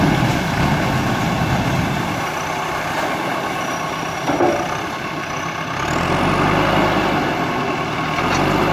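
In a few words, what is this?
backhoe loader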